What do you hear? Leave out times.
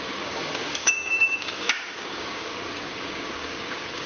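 Sledgehammer blows on a steel drift driven into a red-hot bar on a striking anvil, drifting the hardy hole.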